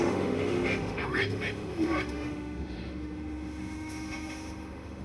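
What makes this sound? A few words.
car engine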